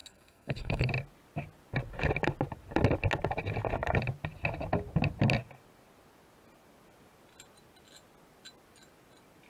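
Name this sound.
clatter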